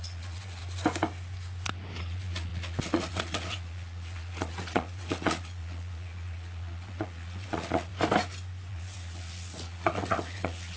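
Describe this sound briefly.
Meat cleaver chopping through a whole diamond trevally in a metal wok: irregular sharp strikes, some in quick clusters, over a steady low hum.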